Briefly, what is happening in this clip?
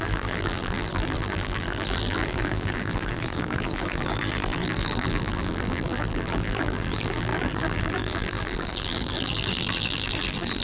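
A group of young mallard ducks quacking and calling while feeding.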